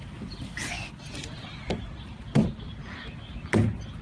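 A few sharp knocks, a little over a second apart, the loudest two near the end, over a faint background.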